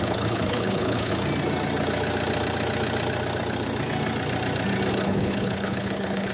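Fiat Ducato diesel engine running steadily at idle, with a single sharp click about five and a half seconds in.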